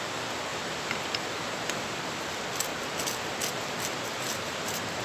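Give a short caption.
Steady rush of fast river rapids.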